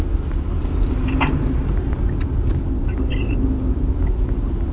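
An open phone line with the caller on hold: a steady low background hum with a few faint clicks and brief faint sounds, no voices, heard through the narrow telephone band.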